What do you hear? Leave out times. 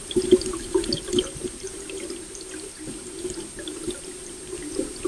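Underwater bubbling and gurgling heard through a submerged camera.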